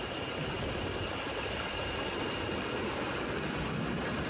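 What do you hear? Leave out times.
Small outboard motor driving an inflatable dinghy under way: a steady engine drone with a constant high whine on top, over a rush of wind and water.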